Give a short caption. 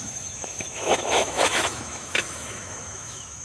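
A dog's scrabbling and knocking in a plastic half-barrel bucket of toys.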